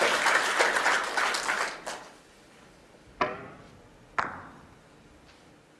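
Audience applause fading away, then a snooker shot: the cue tip clicks against the cue ball, and about a second later the cue ball clicks into another ball.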